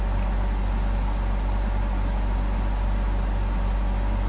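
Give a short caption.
Steady low electrical hum over a background hiss.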